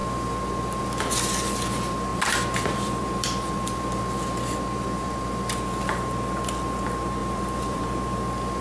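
Fingers and fingernails picking at a roll of double-sided tacky tape to find and lift its end: a few small scratches and clicks, the sharpest about two seconds in, over a steady background hum with a thin high whine.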